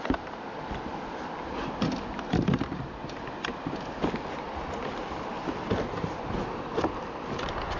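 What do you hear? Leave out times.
River rapids rushing around a kayak.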